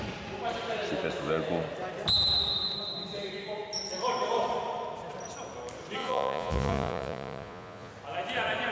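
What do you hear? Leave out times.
A basketball bouncing on a hardwood court during play, echoing in a large hall, with voices calling out.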